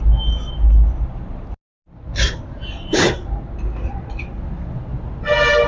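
Cloth rubbing and handling sounds as the metal oil pan of an industrial sewing machine is wiped clean. Two short, sharp noises come close together midway, and a brief pitched squeak near the end.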